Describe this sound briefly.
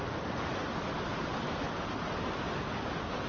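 Creek water rushing over rocks in shallow rapids: a steady, loud, unbroken rush.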